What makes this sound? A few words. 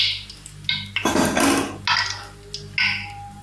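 deep frying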